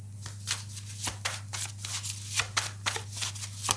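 Tarot cards being shuffled by hand: a quick, irregular run of short card snaps and flicks, over a steady low hum.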